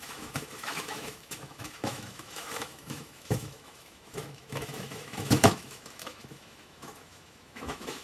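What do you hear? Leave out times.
A cardboard shipping box and bubble-wrapped model boxes being handled and unpacked by hand: irregular rustles and light knocks.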